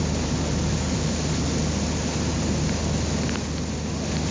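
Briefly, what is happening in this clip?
Motorboat running steadily at speed: a constant low engine hum under the rush of water churning in the wake, with wind buffeting the microphone.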